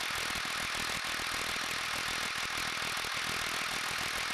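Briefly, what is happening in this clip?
12-valve Cummins 5.9-litre inline-six turbo diesel in a 1993 Dodge Ram 2500, heard up close with the hood open, running at a steady idle with its diesel clatter.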